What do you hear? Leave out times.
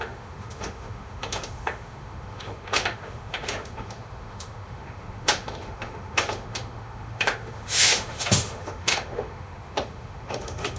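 Ratchet with a 5/8 spark plug socket clicking in short, uneven runs of ticks as a new spark plug is threaded into the engine's cylinder head and tightened. A faint steady low hum sits underneath.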